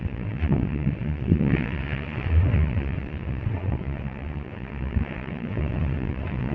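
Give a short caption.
Typhoon-force wind gusting and buffeting the microphone, with storm-surge waves surging over a seawall.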